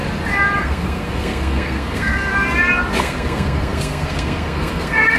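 A cat meowing: four short calls, a second or two apart, over a low steady rumble.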